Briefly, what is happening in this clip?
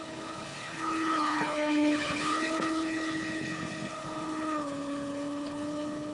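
Small radio-controlled model plane's motor and propeller whining steadily in flight.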